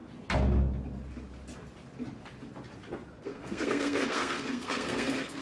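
A single thump about half a second in, then from about three and a half seconds in ice cubes clattering in a plastic iced-coffee cup as it is shaken about overhead.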